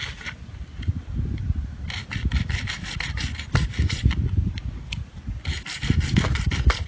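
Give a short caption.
Hand-held hacksaw blade sawing across blue PVC water pipe in quick, short back-and-forth strokes that come in spells.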